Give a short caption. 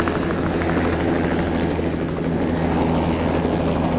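Light two-blade helicopter hovering low over the snow, its engine and rotor sound steady.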